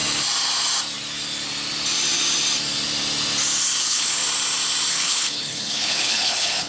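Compressed-air blow gun hissing as it blows out the oil galleys of a 5.9 Cummins 12-valve engine block. The hiss changes in strength and tone several times as the nozzle moves from one passage to the next.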